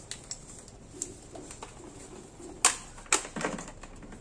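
Clicks and knocks of an analog multimeter and its test leads being handled and set down on an espresso machine's open housing. Two louder knocks come about three seconds in, among lighter ticks.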